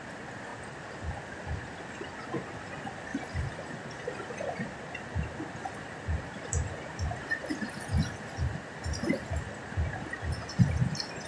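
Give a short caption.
A muddy river flowing steadily, a constant rushing hiss of moving water, with frequent soft low thumps.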